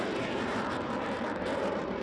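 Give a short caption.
F-15E Strike Eagle's twin Pratt & Whitney F100 jet engines.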